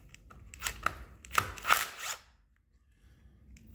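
A cordless impact driver run in a few short bursts, about a second in and again near two seconds, backing out the 8 mm bolts of a motorcycle's oil filter cover.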